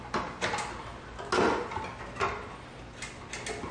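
CushCore tire levers prying a tight Maxxis tire bead onto a mountain bike rim over a CushCore insert: a series of irregular clicks and knocks of plastic, rubber and rim, the loudest about one and a half seconds in with a brief ring.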